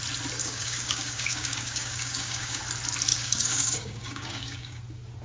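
Tap water running into a bathroom sink as hands are washed, shut off suddenly about three and a half seconds in. A few faint clicks and rustles follow.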